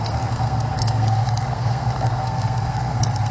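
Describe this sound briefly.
Snowmobile engine running steadily at low speed, with scattered light ticks over the drone.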